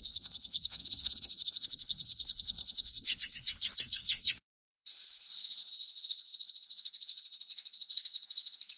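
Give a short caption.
Songbirds singing long, very rapid, high trills of repeated notes, starting after a short pause.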